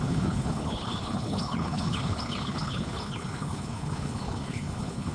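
Steady low rumble of a local passenger train's coaches rolling away along the track. About one and a half seconds in, a bird gives a quick run of five or six high, falling chirps.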